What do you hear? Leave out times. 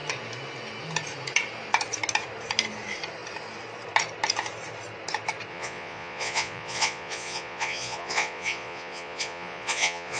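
A spatula scraping and knocking against a cooking pan as ground coconut is stirred into the vegetables.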